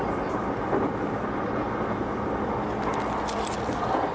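Yokohama Line local train running, heard inside the carriage: a loud, steady rumble of wheels on rail with a low steady hum under it, and a few faint ticks about three to four seconds in.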